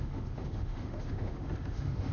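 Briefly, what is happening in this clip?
Outboard motor of a small open fishing boat running: a low steady rumble, with a few light knocks.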